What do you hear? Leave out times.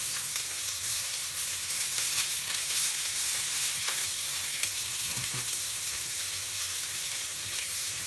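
Shredded potatoes stir-frying in a hot, oiled wok: a steady sizzle, with occasional scrapes and clicks of a metal spatula against the wok as they are tossed.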